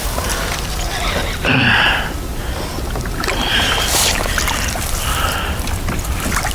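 Steady low wind rumble on an action camera's microphone, with a brief grunt-like vocal sound about one and a half seconds in.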